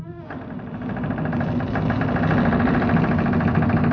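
A machine running with a steady hum and a fast, even rhythmic clatter, growing louder over the first second or two.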